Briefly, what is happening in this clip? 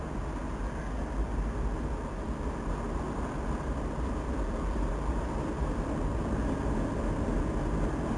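Freight train of boxcars rolling past: a steady rumble and rattle of wheels on the rails that grows slowly louder.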